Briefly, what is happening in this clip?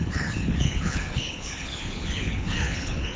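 Birds calling from the surrounding trees, many short calls scattered throughout over a low background rumble.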